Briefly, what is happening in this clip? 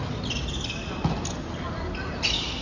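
Volleyball being played in a large, echoing gymnasium: the ball is struck again and again by hands and arms in short sharp hits, and players shout and call out during the rallies.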